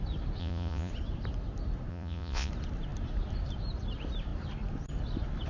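Many short bird chirps over a steady low rumble, with the walker's footsteps on pavement and one sharp click about two and a half seconds in.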